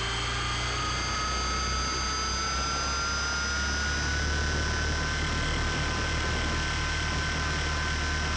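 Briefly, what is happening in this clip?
Align T-Rex 450 SE electric RC helicopter spooling up.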